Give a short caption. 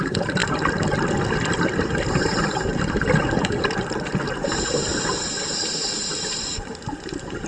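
Scuba diver breathing through a regulator underwater.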